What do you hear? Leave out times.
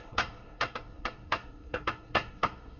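Dog's claws clicking on a hard floor.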